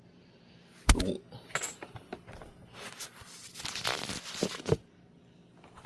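A cardboard box of 300 Blackout ammunition being opened by hand: a sharp thump about a second in, then rustling and tearing of the packaging, with two knocks just after the rustling.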